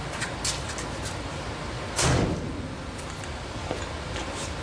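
1966 Ford F100's passenger door being swung open, with one short, loud metallic clunk about two seconds in, over steady background noise.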